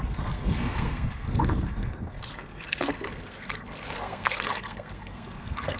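Water splashing and dripping at a kayak's side as a small thornback ray is released by hand and swims off, with the sharpest splashes about three to five seconds in. Wind rumbles on the microphone throughout.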